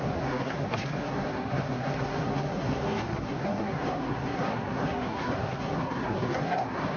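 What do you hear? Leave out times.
Narrow-gauge train running steadily on its rails, wheels clicking over the rail joints, heard from an open wagon.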